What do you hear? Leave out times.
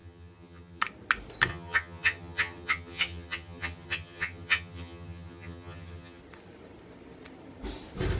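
Hands kneading and folding a soft slime.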